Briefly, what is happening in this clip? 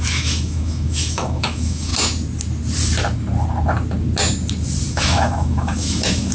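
Steel hex bolt tapping and scraping against the metal magnet pockets of a 3D printer's magnetic hotbed.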